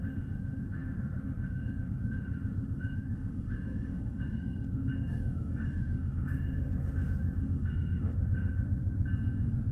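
Amtrak GE P42DC diesel locomotive's V16 engine rumbling as it rolls slowly past, growing louder in the second half. A high pulsing note repeats about twice a second over it.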